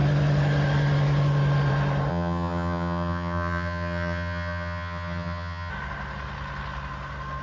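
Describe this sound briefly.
Crop-dusting helicopter's engine and rotor drone, a steady low hum that fades slowly as the helicopter flies off over the field.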